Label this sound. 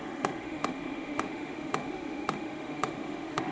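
fuel pump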